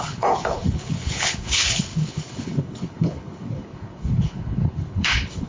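Clear plastic packaging rustling and crinkling as products are pulled out of their bags and handled, with one sharp, louder crinkle about four and a half seconds in.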